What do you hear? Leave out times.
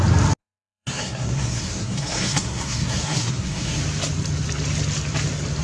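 Steady outdoor background hum with a few sharp clicks.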